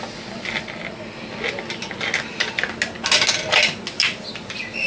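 Scattered light clicks and rattles of hands handling the plastic parts and wiring connector of a Kenwood Chef stand mixer being taken apart. Most of the clicks come about three to four seconds in, over a faint steady hum.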